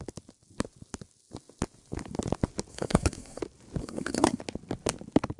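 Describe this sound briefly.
Thin, stiff vinyl film crinkling as it is handled.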